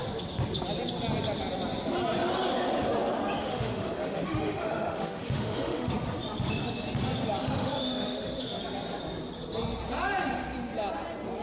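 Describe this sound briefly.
A basketball bouncing and dribbling on an indoor court during play, with short high shoe squeaks and players' voices in a large, echoing hall.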